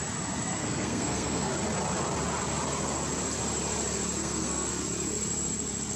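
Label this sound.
engine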